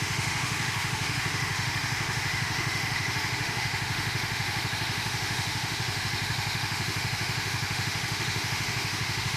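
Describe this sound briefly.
Small 7 hp engine on a portable milking machine, running steadily at an even speed to drive the vacuum pump.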